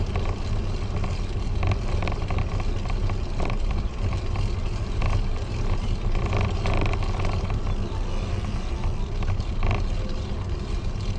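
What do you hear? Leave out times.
Steady low rumble of wind on the microphone and bicycle tyres rolling over a paved path while riding, with a few faint clicks and rattles.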